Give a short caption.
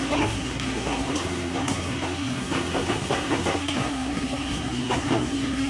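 Metal spatula scraping and knocking irregularly against a steel kadai while onions stir-fry and sizzle in oil, over a steady low hum.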